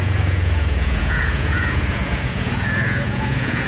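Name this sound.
crow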